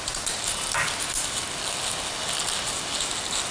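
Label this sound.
wafer paper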